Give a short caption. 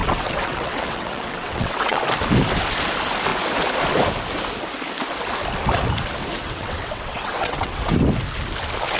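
Sea waves washing.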